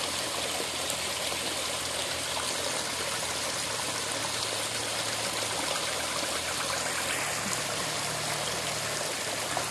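Shallow stream water running and trickling steadily as it spills into a small pool.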